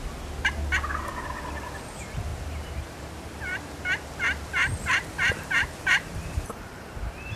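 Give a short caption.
Wild turkeys calling: a few scattered short notes.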